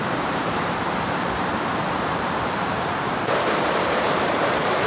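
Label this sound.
creek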